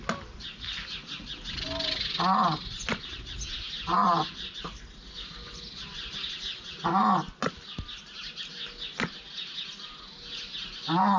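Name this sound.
peafowl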